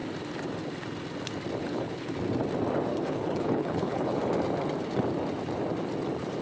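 A vehicle's engine running steadily, a continuous drone with a rushing noise over it.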